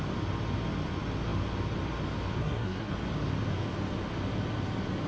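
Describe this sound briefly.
Steady mechanical hum with faint steady tones, typical of a refrigerated vending machine's cooling unit and fans running.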